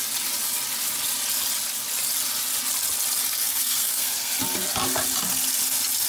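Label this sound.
running tap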